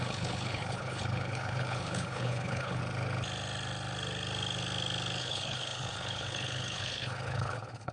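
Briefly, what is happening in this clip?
Scroll saw running and cutting fretwork in 3/8-inch oak with a No. 5 blade: a steady motor hum with the hiss of the reciprocating blade through the wood.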